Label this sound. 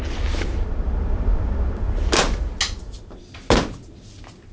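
knock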